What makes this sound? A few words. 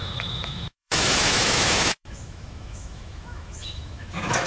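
static noise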